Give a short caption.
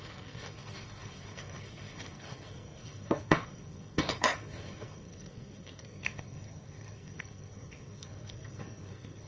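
Eggs being cracked and separated by hand.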